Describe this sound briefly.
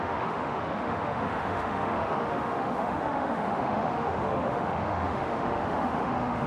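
Steady road-traffic noise, an even rushing haze with a low hum under it.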